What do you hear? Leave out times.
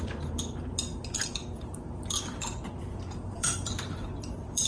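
Wooden bobbin-lace bobbins clicking and tapping against one another as they are crossed and twisted four at a time while working a surcido. The taps come irregularly, in small flurries, over a faint low hum.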